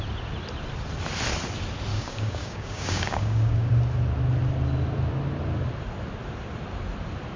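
Wind rumbling on the microphone, swelling in the middle, with two brief rustling swishes in the first half.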